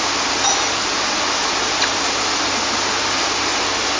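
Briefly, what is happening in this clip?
A steady background hiss, with a few brief, light metallic clinks that ring for a moment.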